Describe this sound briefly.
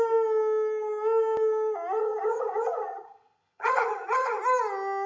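A dog howling.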